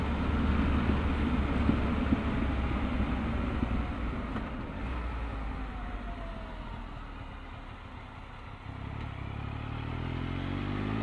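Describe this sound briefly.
Triumph Tiger Explorer's three-cylinder engine running at road speed, with wind rush on the bike-mounted microphone.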